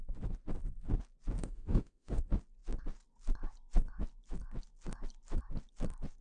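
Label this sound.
ear pick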